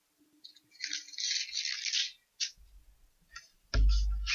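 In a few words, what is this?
paper pages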